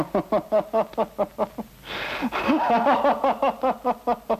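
A man laughing heartily, a long run of rapid 'ha-ha' pulses about five a second, pausing for a breath about one and a half seconds in before laughing on.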